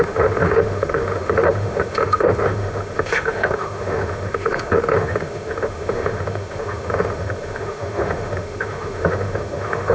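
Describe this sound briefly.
Kuschall K-Series manual wheelchair with a FreeWheel front wheel rolling over asphalt, its frame rattling and clicking constantly over the road surface.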